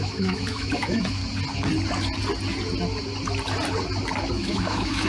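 Swimming-pool water lapping and trickling as a person wades through it, over a steady low hum.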